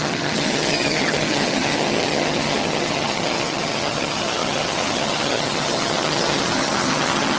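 Ocean surf breaking and washing onto a sandy beach: a steady, loud rush of water. A couple of brief high cries sound in the first second.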